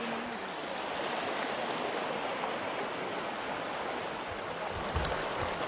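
Steady rush of thermal spring water running over travertine terraces, with a voice trailing off in the first second and a few low thumps near the end.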